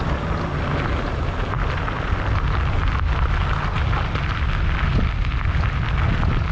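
Wind buffeting the microphone while moving, with tyres crunching and ticking over a gravel road.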